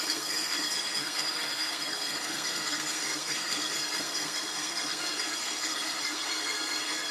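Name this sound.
power tool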